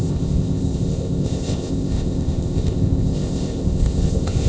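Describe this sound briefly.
Car cabin road noise while driving on snow-covered streets: a steady low rumble of engine and tyres, heard from inside the car, with a few faint clicks.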